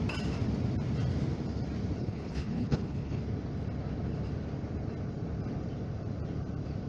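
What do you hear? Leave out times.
Inside a moving city bus: a steady low engine and road rumble with the bus body rattling and clinking.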